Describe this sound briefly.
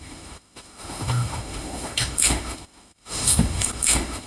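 Close-up eating sounds: chewing with several sharp, wet mouth clicks, and fingers mixing rice and curry on a plate.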